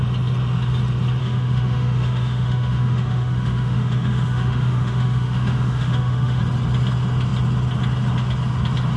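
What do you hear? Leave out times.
Combine harvester running as it cuts soybeans: a steady engine drone with a strong low hum, growing slightly louder as the machine comes closer.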